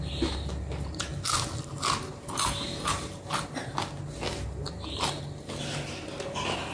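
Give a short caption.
Close-miked crunching bites and chewing of raw vegetables: a string of sharp, separate crunches.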